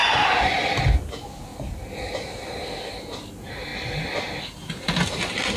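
Air hissing back into an evacuated resin-stabilising vacuum chamber through its release valve, fading out within about a second as the pressure equalises. Then faint handling sounds on the acrylic lid.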